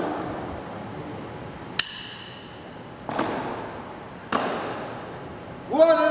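Four sharp knocks, one to two seconds apart, each with a ringing tail that echoes round a stone-floored hall. The second has a bright metallic ring.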